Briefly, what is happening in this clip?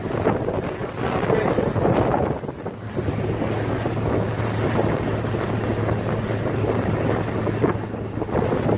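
Speedboat engine running at speed under a steady rush of churning wake water, with wind buffeting the microphone. The engine's low hum holds steady.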